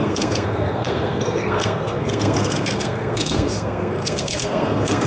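Small kitchen knife paring the green skin off a strip of watermelon rind, faint irregular cutting and scraping strokes coming in short clusters every second or so.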